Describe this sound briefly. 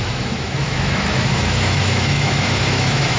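Steady low engine hum of a motor vehicle running nearby.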